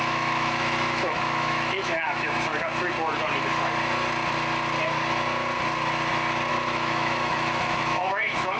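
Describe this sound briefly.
A motor running steadily with a constant hum.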